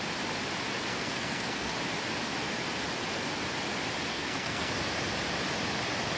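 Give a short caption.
Water rushing steadily over the low rocky cascades of a forest waterfall.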